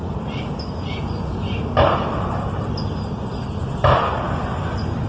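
Two sharp cracks about two seconds apart, the loudest sounds here, over birds chirping.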